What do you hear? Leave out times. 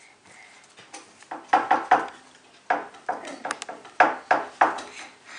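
Light clicking and clinking of small hard objects knocking together, in quick clusters with a brief ring after each click and short pauses between the clusters.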